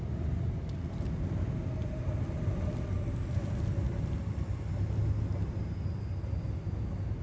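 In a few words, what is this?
traffic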